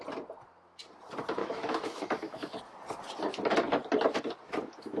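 Irregular knocking and rattling around a plastic five-gallon kerosene jug and the hose of its battery-powered transfer pump as they are handled. It starts about a second in with a quick series of small knocks that grows busier, then thins out near the end.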